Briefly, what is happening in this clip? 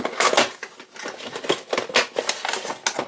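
Cardboard retail box being opened and a clear plastic blister tray pulled out and handled: a run of irregular clicks and crackles of plastic and card.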